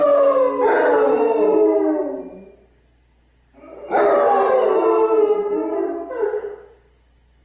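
Basset hounds and a bloodhound howling together, several long wavering voices overlapping. Two long bouts of howling with a short pause about three seconds in.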